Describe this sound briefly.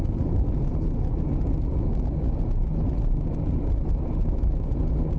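Steady low rumble of engine and road noise inside a moving car, picked up by a dashcam microphone.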